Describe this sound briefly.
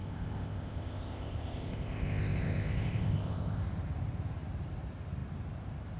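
Road traffic: motor vehicles pass one after another, about four of them, each swelling and fading over a steady low engine rumble.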